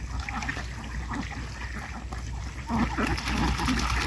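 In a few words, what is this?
duck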